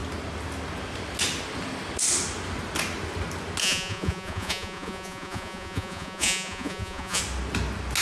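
A child's hands clapping overhead during jumping jacks: about nine sharp, separate claps at uneven intervals, the loudest about one and a half seconds in and again near the end.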